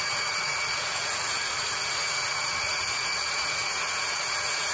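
HGP 220 V electric concrete chainsaw with a diamond-segment chain, cutting through a concrete block: a steady, high-pitched whine and grinding.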